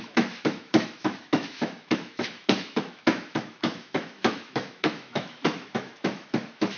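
Rapid, steady hand strikes on a padded striking shield, about three to four sharp slaps a second without a break.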